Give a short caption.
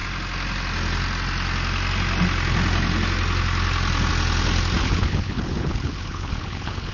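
Diesel engine of a Powertrac Euro tractor idling steadily.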